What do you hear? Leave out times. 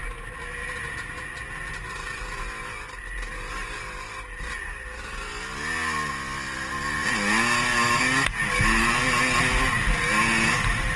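Dirt bike engine heard from the bike itself, revving up and down as it is ridden.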